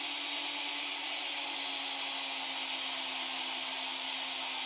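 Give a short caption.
Old German-made electric drill, clamped upright in a vise, running steadily as it spins an aluminium disc that is being hand-sanded to a shine. A constant motor hum over a strong hiss, its pitch dipping slightly now and then as the sanding bears on the disc.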